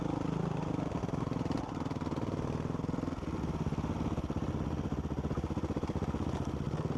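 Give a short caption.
Off-road enduro motorcycle engine running under way over rough ground.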